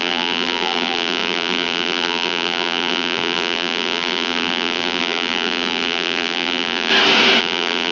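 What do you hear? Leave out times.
A motor-driven machine running steadily: an even whir with a constant hum that does not change.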